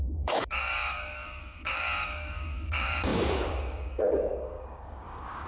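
Two steady buzzer tones of about a second each, like a test countdown, then a single sharp starter-pistol shot, the loudest sound, followed by a rising whoosh. A short click comes just before the first buzz.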